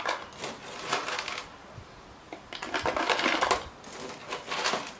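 Dry ice pellets scooped with a metal spoon and rattling into a plastic bottle, in four short bursts of clatter.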